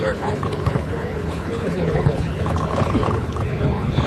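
Overlapping voices of spectators and players chattering and calling across a soccer field, with a short sharp thump about two seconds in.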